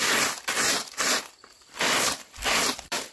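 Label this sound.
broom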